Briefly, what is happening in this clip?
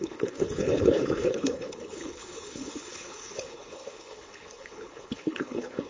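Scuba breathing recorded underwater.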